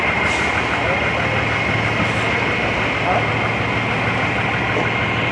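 A fire truck's engine idling steadily, a low hum with a thin, steady high whine over it.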